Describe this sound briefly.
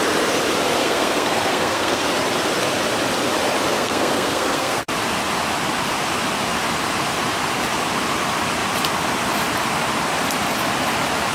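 Steady rushing of a flowing river, an even wash of water noise with no rhythm, broken by two abrupt cuts.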